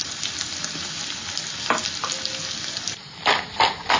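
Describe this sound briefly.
Raw banana fries deep-frying in hot oil in a pan: a steady sizzle with crackles.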